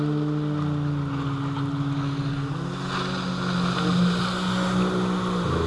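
Jet ski engine running at speed as it passes close by, its note sliding and shifting in pitch, over the rush of its spray and wake on the water.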